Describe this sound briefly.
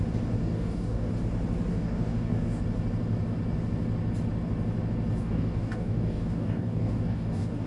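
Mercedes-Benz Citaro C2 hybrid city bus standing at a stop, its diesel engine idling with a steady low drone, heard from inside the passenger compartment. A few faint clicks sound now and then.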